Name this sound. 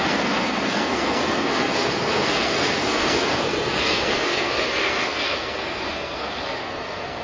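jet airliner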